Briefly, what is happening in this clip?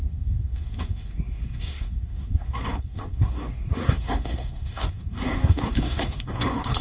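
Rabbit chewing leafy greens close to the microphone: a steady run of small crunching clicks over a low rumble. A short, loud, high call with bending pitch opens the sound, with two briefer calls soon after.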